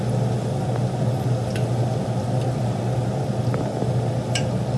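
A steady low hum with a few faint, scattered ticks.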